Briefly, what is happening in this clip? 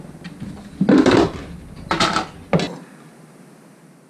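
Scattered knocks, clinks and scrapes of things being handled, such as a metal shovel scraping ash from a wood stove.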